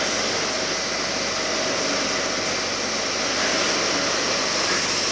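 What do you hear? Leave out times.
Batch fryer at work: hot oil sizzling steadily around a load of frying snack strips, with the steady hum of the stirring paddle's gear drive underneath.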